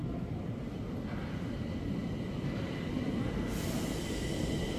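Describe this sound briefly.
Bucharest Metro train arriving at an underground platform, its rumble growing louder as the cars come alongside.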